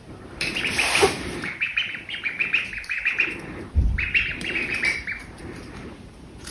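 Ducklings peeping: quick runs of high chirps in several bursts, with a soft low thump about four seconds in.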